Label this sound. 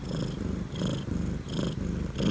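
cat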